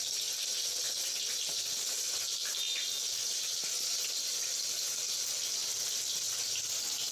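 Sliced onions sizzling in hot oil in a pressure cooker as they are dropped in by the handful: a steady hiss with many small crackles.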